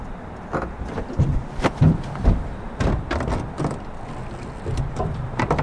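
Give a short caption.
Knocks and clunks of someone moving about a fishing boat's deck and handling gear.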